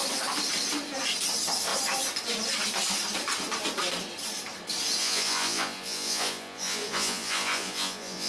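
Small humanoid robots' servo motors whirring while their metal limbs and feet clatter and knock against each other and the ring mat as they grapple, in a quick, irregular run of clicks and knocks.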